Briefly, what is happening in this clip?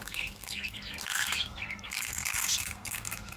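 Crinkly plastic and foil candy wrappers rustling and tearing as they are peeled open by hand, with a few sharp plastic clicks.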